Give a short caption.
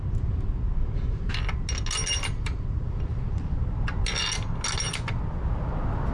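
Metal bolts and hand tools clinking together.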